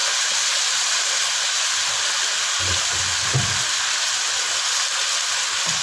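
Oil and soy-sauce seasoning sizzling steadily in a wok around a frying fish and sliced red bell pepper.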